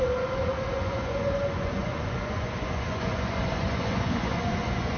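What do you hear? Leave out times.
Four-car Trenitalia ETR104 'Pop' electric multiple unit pulling away and passing close by. Its electric traction whine slowly rises in pitch as it gathers speed, over a steady low rumble from the running gear.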